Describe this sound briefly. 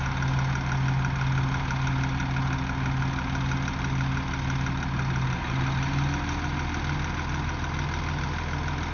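Heavy diesel engines of a dump truck and crawler bulldozer running.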